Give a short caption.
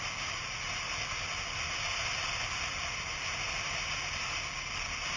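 Wind rushing over a helmet-mounted camera on a moving sport motorcycle.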